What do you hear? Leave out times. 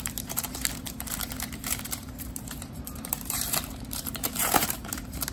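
Foil trading-card pack crinkling and tearing as it is ripped open by hand.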